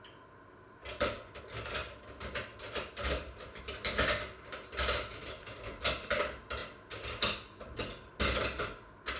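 Dishes, pots and cutlery clattering and clinking in a stainless-steel kitchen sink as they are handled, a rapid irregular run of knocks and clinks starting about a second in.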